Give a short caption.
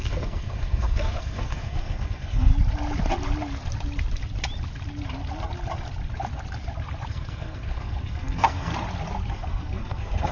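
Shallow muddy pond water sloshing and trickling as people wade through it and grope in the mud by hand, with scattered small splashes.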